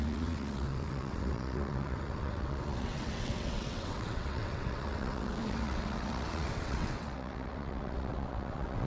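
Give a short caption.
Downtown city traffic on wet pavement: a steady hiss of tyres and engines.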